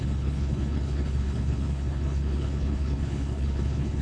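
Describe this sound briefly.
Steady low drone of a helicopter's engine and rotor, heard from inside the cabin.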